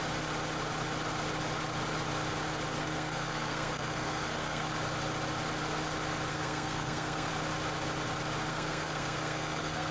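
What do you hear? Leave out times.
First-generation Honda CR-V engine idling, a steady, even hum.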